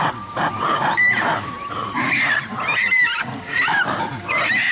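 Japanese macaques screaming in a fight: a run of shrill, wavering screams and screeches, one after another, from several monkeys.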